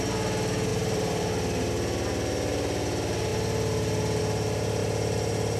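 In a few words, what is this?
electric train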